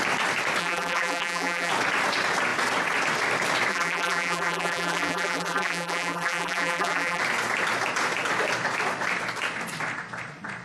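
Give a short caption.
Audience applauding.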